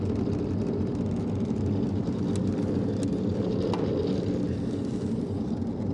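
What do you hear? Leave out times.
Jet boat's engine running at low speed, a steady drone as the boat creeps forward.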